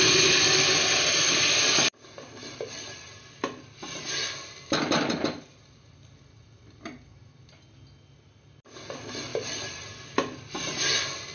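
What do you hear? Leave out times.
Food sizzling in hot oil in a pressure cooker.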